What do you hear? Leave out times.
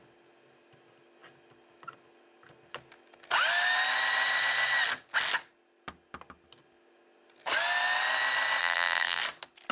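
Cordless drill driving bolts through a metal corner bracket into the pipe frame: three long runs of the motor, each winding up in pitch as it starts, with two short blips in between and small handling clicks in the pauses.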